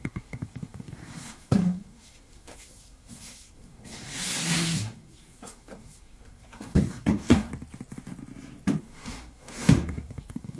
mesa golpe / hit table
knock, wood